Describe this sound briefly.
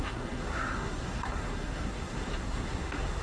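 A few sharp, irregularly spaced taps of a tennis ball bouncing on the court, over faint steady outdoor background noise.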